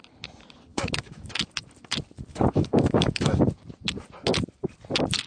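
Running footsteps on artificial turf: a quick, irregular series of loud thuds and scuffs that begins about half a second in.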